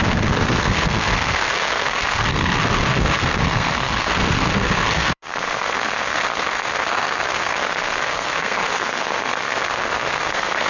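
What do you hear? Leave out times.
Steady rain falling on fields and leafy plants, an even hiss.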